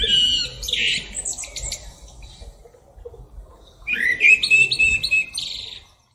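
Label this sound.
blackbird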